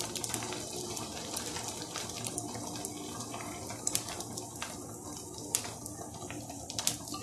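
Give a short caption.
Batter sizzling in hot oil in a non-stick frying pan as it is ladled in and spread.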